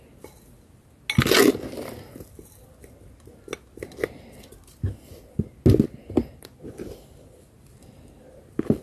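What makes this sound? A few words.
spoon and soil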